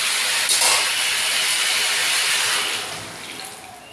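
Water poured into a hot metal kadai of frying pumpkin, potato, soya chunks and chana dal, hissing loudly as it hits the hot oil, with a sharp clink about a second in. The hiss dies away about three seconds in as the pan cools.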